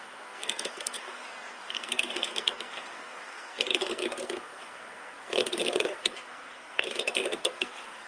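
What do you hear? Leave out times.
Steel carving knife cutting into a stone seal.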